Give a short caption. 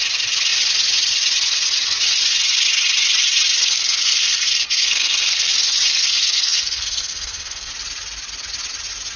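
Sandpaper rubbing back and forth on the steel blade of a Solingen pocket knife.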